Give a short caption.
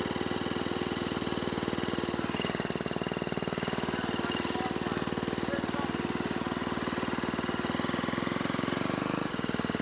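Dirt bike engine running as the bike is ridden along a trail, its revs shifting with the throttle.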